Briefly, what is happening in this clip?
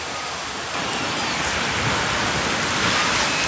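Sea surf washing on a sandy beach, a steady rush of waves with faint distant voices.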